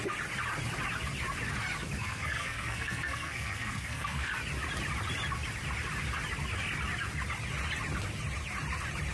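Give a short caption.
A large flock of broiler chickens cheeping and clucking continuously, many birds at once, over a steady low hum.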